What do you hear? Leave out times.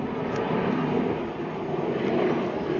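ATR 72 twin-turboprop airliner flying low overhead at go-around power.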